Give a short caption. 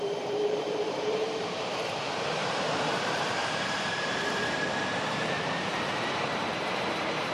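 Four turbofan engines of a Boeing 747-400F spooling up for takeoff.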